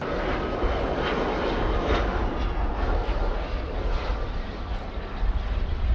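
Twin-engine jet airliner landing: steady jet engine noise with a deep rumble, starting abruptly just after the start.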